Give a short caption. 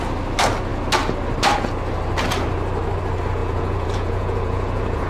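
Concrete truck's engine running steadily.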